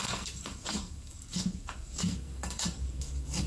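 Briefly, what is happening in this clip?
Green fluffy slime made with toothpaste being squeezed and kneaded by hand in a glass bowl, giving a quick run of sharp wet clicks and squelches.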